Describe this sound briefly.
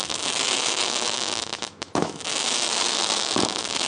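Memory Fireworks 'You Betcha' crackling mine cake firing.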